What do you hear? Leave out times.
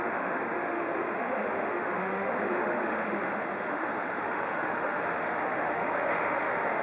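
Steady street traffic noise with vehicle engines running and idling, and a faint engine hum that comes and goes.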